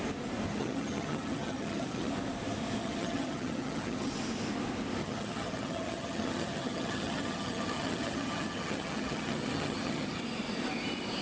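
MetrôRio subway train moving alongside the platform: a loud, steady rumble of wheels on rail. Near the end, a whine rises in pitch as the electric motors speed up.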